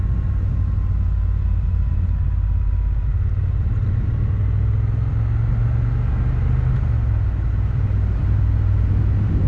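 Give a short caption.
Motorcycle riding at a steady cruise: an even, low engine drone mixed with wind noise on the bike-mounted microphone, with no revving or gear-change surges.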